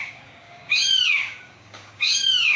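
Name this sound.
cat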